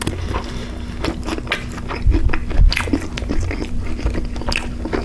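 A person chewing a mouthful of rotisserie chicken: crunching and sharp wet mouth clicks at irregular intervals, with a soft low thud about three seconds in.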